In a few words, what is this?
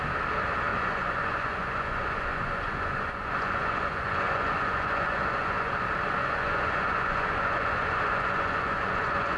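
rain and water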